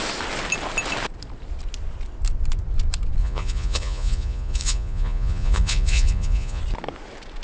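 A tent's fabric rustling as it is shaken out, cut short about a second in. Then scattered sharp clicks and clinks of tent pole sections being handled and fitted together.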